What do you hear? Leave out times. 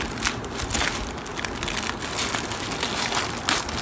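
Black plastic courier bag crinkling and rustling as it is handled and pulled open by hand, in an irregular run of crackles.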